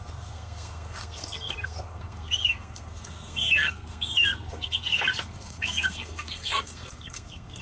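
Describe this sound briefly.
Two-month-old chicks peeping and clucking.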